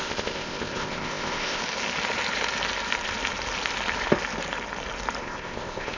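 Chopped vegetables and tomato paste sizzling in a hot cast-iron Dutch oven as red wine is poured in. The hiss swells a little about one and a half seconds in, then settles.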